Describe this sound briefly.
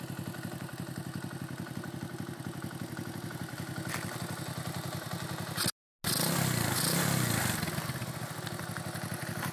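Honda Dax minibike's Lifan 125cc single-cylinder four-stroke engine, with tuning cam and double exhaust, idling steadily.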